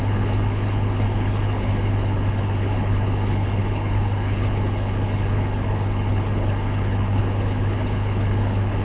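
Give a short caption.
Steady low hum of a stationary minivan idling, heard inside its cabin, unchanging throughout.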